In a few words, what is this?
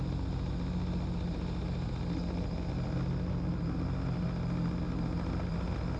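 jet ski engine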